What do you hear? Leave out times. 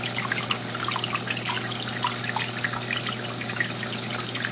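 Water trickling and dripping steadily in a planted terrarium, many small drips over a continuous trickle, with a low steady hum underneath.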